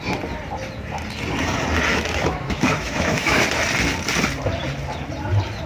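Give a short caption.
Bubble wrap around a cardboard parcel rustling and crinkling in irregular soft bursts as hands turn it over and rub across the plastic.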